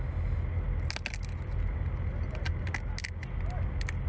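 Cooked crustacean shell being cracked and peeled apart by hand: a scattered series of sharp cracks and snaps, thickest around the middle, over a steady low rumble.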